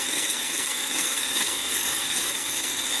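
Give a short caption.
Electric stick whisk running steadily, its wire whisk attachment beating egg whites in a glass bowl to a light meringue. The motor gives a steady high whine throughout.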